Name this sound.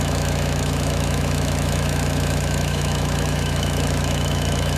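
stump grinder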